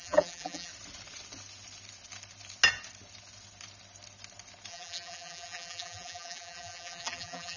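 Sliced carrots and potato chunks sizzling steadily in hot oil in a frying pan, stirred with a wooden spatula at the start. A sharp knock about two and a half seconds in stands out above the sizzle, with a few smaller ticks.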